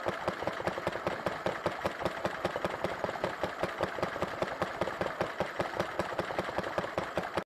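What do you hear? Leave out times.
Small vintage stationary engines running steadily with an even, regular beat, driving belt-driven water pumps.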